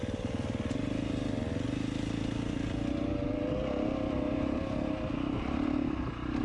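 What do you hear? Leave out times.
Dirt bike engine running under throttle while riding off-road.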